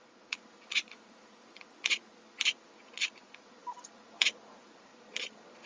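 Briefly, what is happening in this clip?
Kitchen knife cutting grape tomatoes into quarters on a cutting board.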